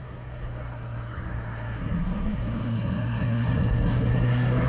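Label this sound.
diesel locomotive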